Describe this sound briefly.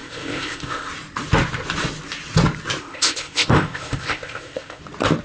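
Cardboard box flaps being pulled open and the box handled on crinkly paper wrapping: irregular knocks, scrapes and rustles.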